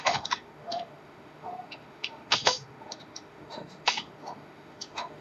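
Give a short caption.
Typing on a computer keyboard: faint, irregular key clicks with a few louder strokes.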